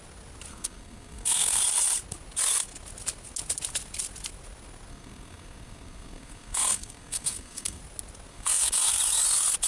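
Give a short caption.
Hand pruning saw cutting through hazel branches in several short spells of rapid strokes, with twigs snapping and cracking in between.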